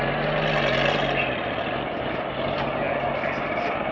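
Lamborghini Gallardo V10 engine running at low revs as the car creeps past, a steady engine note that fades after about two seconds.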